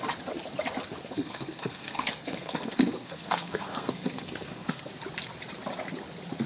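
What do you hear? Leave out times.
Sea water lapping gently at a stone quay: faint, irregular small splashes and trickles.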